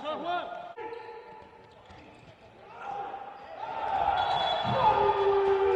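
Indoor handball play in a large hall. There are short squeaks like shoes on the court floor and the ball bouncing in the first second, then louder shouting voices in the second half.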